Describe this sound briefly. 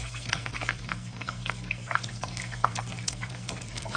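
Beer-battered zucchini flowers frying in hot oil in a pan: steady crackling and popping of bubbling oil.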